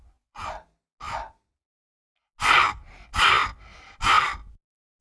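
The English /h/ sound said on its own as breathy huffs of breath: three soft ones, then three loud, hard ones about a second apart, and one more near the end.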